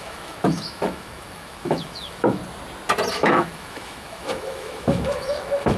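Scattered hollow knocks and thuds on a wooden plank floor and frame as glass wool insulation batts are handled and walked over, about seven in all. A bird calls in the background, with a pulsing cooing call coming in during the second half.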